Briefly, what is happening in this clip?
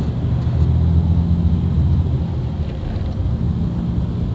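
Vehicle engine and road rumble heard from inside the cabin while driving.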